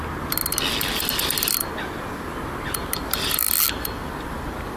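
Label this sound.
fishing reel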